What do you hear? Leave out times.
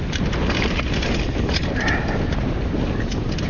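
Wind rushing over the microphone as a full-suspension mountain bike rolls fast down a rocky gravel trail, its tyres crunching over loose stones with frequent knocks and rattles from the bike.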